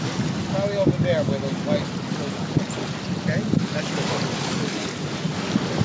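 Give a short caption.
Wind buffeting the microphone and water rushing past the hull of a sailboat under way.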